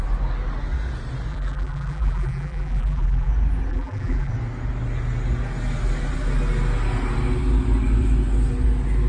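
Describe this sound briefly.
Car driving slowly along a city street: a steady low engine and road rumble.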